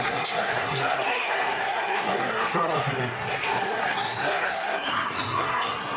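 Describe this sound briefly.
A basketball being dribbled on a hardwood gym court, with indistinct shouts from players and spectators echoing in the large gym.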